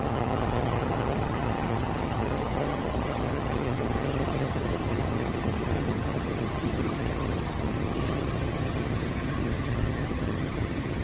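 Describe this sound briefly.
Interior running noise of a Breda light rail vehicle.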